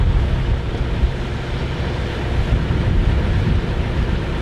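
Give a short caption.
Boat engine running steadily, a low hum, with a hiss of wind and water around the hull.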